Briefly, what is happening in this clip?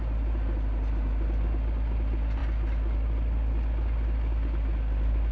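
The 1979 Caterpillar D6D crawler's 3306T turbocharged six-cylinder diesel working under load as it pulls a trailed V-Form subsoiler through stubble.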